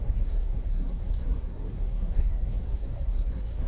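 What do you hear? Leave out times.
Outdoor background: a steady low rumble, with small birds chirping now and then over a steady high insect drone.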